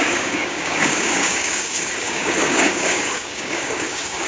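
Small sea waves lapping and washing around pier pilings, a steady rushing hiss with soft swells.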